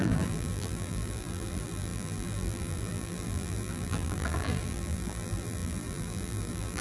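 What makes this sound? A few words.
counter case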